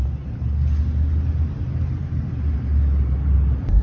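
A low, steady rumble with no voices over it, ending in a single sharp click near the end.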